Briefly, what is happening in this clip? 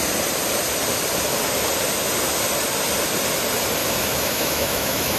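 Waterfall rushing steadily, a dense, unbroken wash of falling water.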